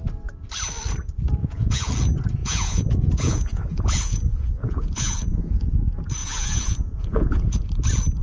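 Okuma Cyclonx spinning reel whirring in short repeated bursts, about one a second, as a hooked fish is played on light line, over a low rumble.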